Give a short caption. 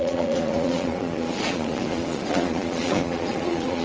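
Helsinki tram at a stop, with a steady electrical hum from the tram's equipment and scattered light clicks.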